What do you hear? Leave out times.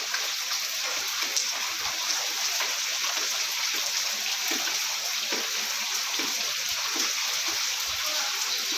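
Very heavy monsoon rain pouring steadily, an even hiss with many short, scattered louder splashes from drops striking close by.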